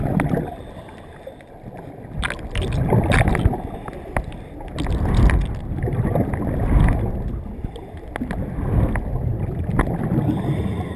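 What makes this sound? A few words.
underwater water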